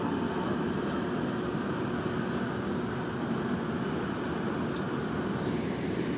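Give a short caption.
Daejeon Metro Line 1 subway train running through a tunnel, heard from inside the car: a steady rumble of wheels and running gear on the rails.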